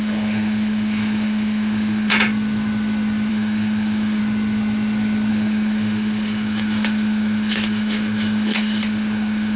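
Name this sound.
hum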